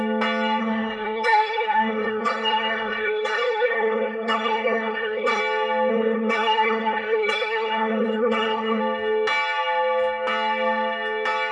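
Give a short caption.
Two swinging church bells of about 450 kg and 380 kg, struck by their clappers in a steady rhythm, loud and ringing with many overtones.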